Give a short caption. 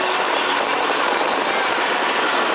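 Cabin noise of a moving bus: steady engine and road noise with constant rattling from the body, seats and windows.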